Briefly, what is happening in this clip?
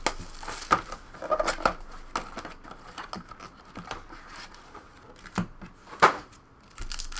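Cardboard trading card box being torn open, and foil card pack wrappers crinkling as they are handled.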